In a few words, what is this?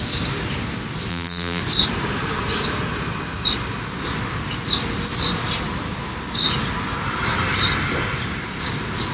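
breathing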